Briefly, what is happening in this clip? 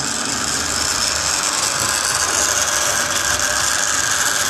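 Tri-ang Hornby OO gauge model train running around the track: a small electric motor whirring through its gears, with the wheels running on the rails.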